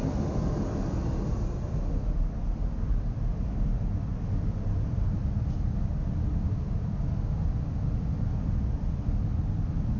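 Steady low drone of shipboard ventilation and machinery, with the CO2 room's exhaust fan running. A higher airy hiss fades out over the first two seconds.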